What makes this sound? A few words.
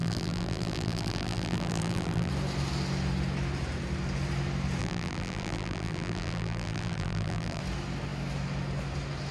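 vehicle engine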